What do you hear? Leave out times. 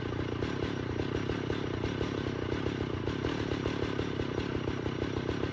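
Stihl 051 AV chainsaw's 89 cc two-stroke engine idling steadily, with no bar or chain fitted.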